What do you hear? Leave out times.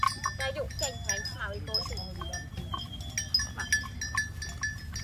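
Irregular light clinking of a small bell on the cattle, sounding at the same few fixed pitches each time, over a steady low rumble.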